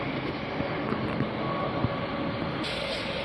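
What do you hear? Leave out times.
Diesel engine of a Setra S 417 UL three-axle coach running steadily as the coach pulls away, with a few sharp clicks over it.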